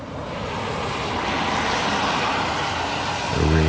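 Steady rushing noise of a passing vehicle, swelling over the first second or two and then holding; a man's voice starts near the end.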